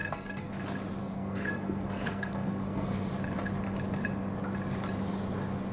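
Wooden spatula scraping and pushing fried battered squid out of a wok onto a plate, with a few light clicks and soft scrapes scattered through it, over a steady low hum.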